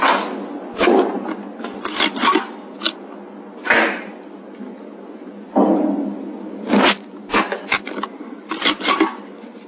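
Weihrauch HW100 .22 PCP air rifle in use: a run of about a dozen sharp clicks and snaps, bunched in clusters, a few with a short decaying tail.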